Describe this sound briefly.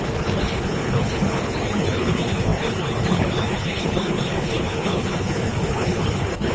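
Night insects, crickets, chirping in rapid repeating pulses over a steady low hum of distant city traffic.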